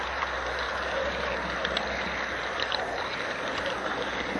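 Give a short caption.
HO-scale model train running, heard from a camera riding on it: a steady rushing whir of wheels on the rails and the locomotive's motor, with many small clicks from the track.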